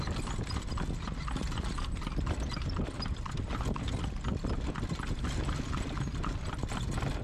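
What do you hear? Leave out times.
Kalesa horse's hooves clip-clopping steadily on the road as it pulls the carriage, over the low rumble of the carriage rolling along.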